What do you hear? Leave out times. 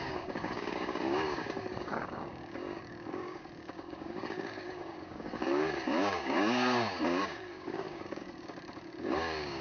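Off-road vehicle engine revving up and down over and over while riding.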